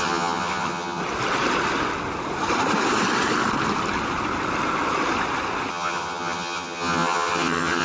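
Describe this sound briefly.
Small, calm sea waves washing onto a sandy beach.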